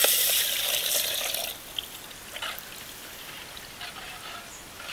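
Water poured into a pan of hot frying onion-and-spice masala, hissing and sizzling as it hits; the hiss stops less than two seconds in, leaving only faint scattered crackles.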